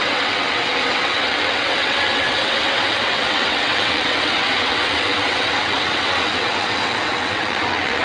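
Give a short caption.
Train rolling on rails.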